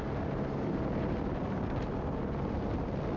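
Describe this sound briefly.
Airbus H125 single-engine helicopter running steadily.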